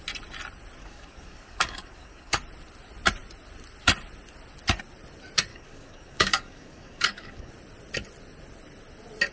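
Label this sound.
knocking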